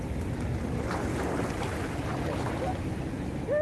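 Steady wash of sea water with wind noise on the microphone. A brief rising-and-falling call sounds near the end.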